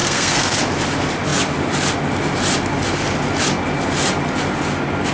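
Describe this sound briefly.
Fabric rubbing against the microphone.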